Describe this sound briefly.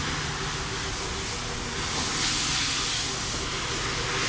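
Single-disc rotary floor machine running steadily as its pad scrubs shampoo foam into a wet wool rug: a steady hum over a constant wash of noise.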